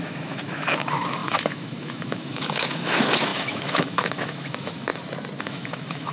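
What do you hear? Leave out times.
Clear plastic blister tray of silver bars crinkling and clicking as a hand presses and moves it: scattered crinkles.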